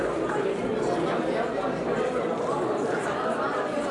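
Indistinct chatter of many people talking at once in a large hall, a steady babble with no single voice standing out.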